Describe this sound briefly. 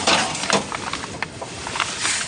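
A portable cassette-gas heater being set up and lit: a run of plastic and metal clicks and knocks as it is handled, its gas canister fitted and its ignition knob turned, with some rustling of nylon clothing.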